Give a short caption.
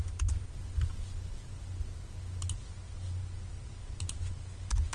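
About ten sharp, irregular clicks of a computer mouse and keyboard while text is edited on a computer, over a low steady hum.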